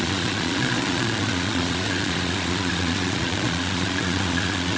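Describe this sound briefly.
A steady, unchanging low droning hum under an even hiss.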